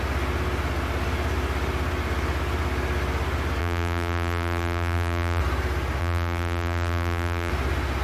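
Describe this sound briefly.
Farm tractor's diesel engine running steadily at a constant working speed, heard from the driver's seat while it drives a rotary tedder through hay.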